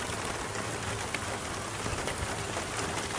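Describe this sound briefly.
Rain falling steadily, with many scattered drops ticking sharply against a nearby surface, over a faint steady low hum.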